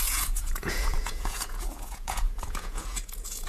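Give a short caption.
A Panini sticker pack's wrapper being torn open and crinkled by hand, in irregular rustling bursts, with the stickers inside rubbing as they are pulled out.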